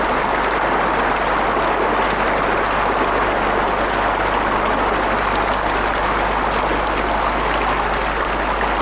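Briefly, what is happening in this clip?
Steady rushing of a rocky river flowing, with a constant low hum underneath.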